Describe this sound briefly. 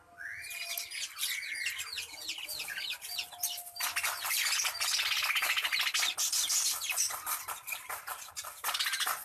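A flock of caged budgerigars chattering and chirping, in loud bursts with short lulls between.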